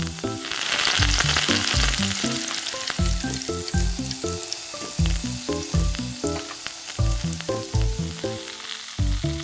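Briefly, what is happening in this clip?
Food frying in hot oil: a steady sizzle that swells louder a few times, with a light tune playing underneath.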